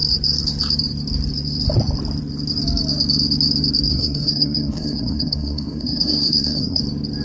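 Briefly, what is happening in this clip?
A chorus of insects shrilling, with a continuous high, slightly pulsing trill, over a steady low hum and a few faint knocks.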